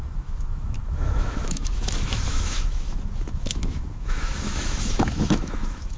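Handling noise as a pike is lifted out of a landing net onto a padded unhooking cradle: net mesh and cradle fabric rustling in two spells, and two sharp knocks near the end. A steady low rumble runs under it all.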